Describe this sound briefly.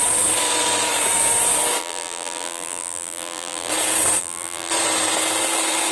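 Oregon CS1500 15-amp corded electric chainsaw running steadily with a high whine as its 18-inch chain cuts through a dry log.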